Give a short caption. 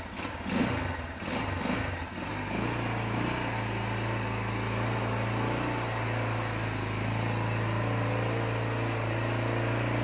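Quad bike (ATV) engine running.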